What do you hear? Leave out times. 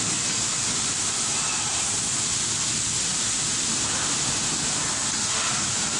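Steady hiss of running workshop machinery, with a few brief clatters and scrapes of thin metal sheets being handled.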